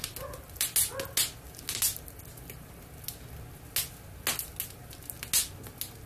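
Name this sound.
dog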